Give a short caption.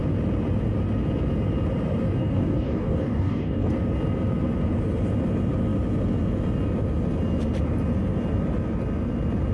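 Airbus A321 jet engines at takeoff thrust, heard inside the cabin during the takeoff roll: a loud, steady roar with a deep rumble and a faint engine whine.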